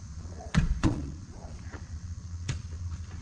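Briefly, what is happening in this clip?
Camp gear being handled and set down at the open back of a pickup truck.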